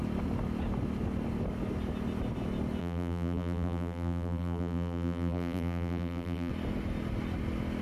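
Motorcycle engine running steadily at road speed, a constant drone with rumbling road and wind noise beneath it.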